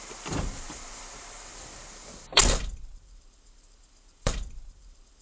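Camper van doors and body panels banged as someone gets out: a dull thump about half a second in, then a loud bang, and about two seconds later a sharp metallic slam.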